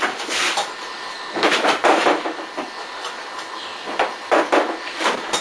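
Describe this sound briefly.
Gloved punches landing on a hanging heavy bag in quick combinations of several blows.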